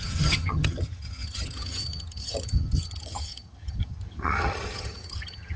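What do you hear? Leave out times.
Spinning reel clicking and whirring as an angler plays a hooked flathead beside the boat, with irregular knocks and handling noise.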